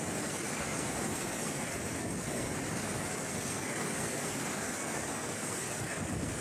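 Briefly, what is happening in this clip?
Cyclone wind blowing hard and steadily in gusts, with driving rain, buffeting the phone's microphone into a dense rushing noise.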